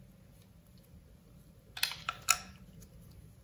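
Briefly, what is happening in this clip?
Kinder Surprise toy's small wrapper and paper leaflet crinkling as gloved hands unwrap a toy car.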